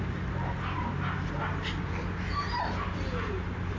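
A wolf-like canine whimpering in rough play, with one soft falling whine about three seconds in.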